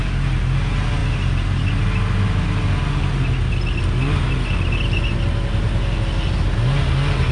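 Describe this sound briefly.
Ski-Doo MX Z Rev 800 snowmobile's two-stroke twin revving up and down as it is ridden up loading ramps.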